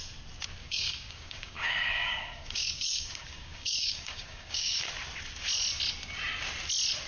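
Birds chirping in short, repeated high calls, with one lower, louder call about two seconds in. Under them comes the rustle and snap of pea plants as pods are picked by hand.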